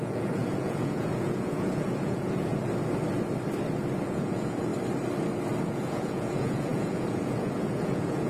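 Steady drone of a truck cruising at road speed: engine, tyre and wind noise as heard from the cab, holding an even level throughout.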